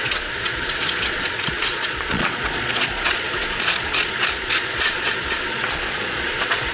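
Beef searing in a hot pot: a steady sizzle with frequent irregular sharp pops and crackles.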